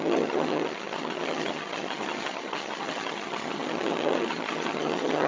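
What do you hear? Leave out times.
Hopper wagons of a Chichibu Railway ore freight train rolling past behind an electric locomotive.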